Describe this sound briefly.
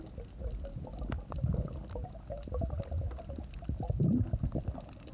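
Underwater sound picked up through a soft waterproof camera housing: a low, dull wash and sloshing of water moving around the camera as it swims over the reef, with a few knocks.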